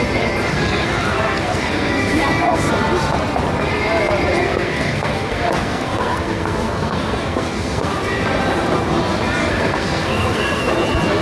Palác Pardubice, Pardubice, Česko - Palác Pardubice
Recorded as part of the graduation work on sound perception.